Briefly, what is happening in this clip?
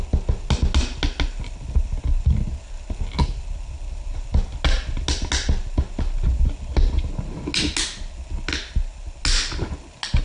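3D-printed plastic docking-station parts handled and pressed together.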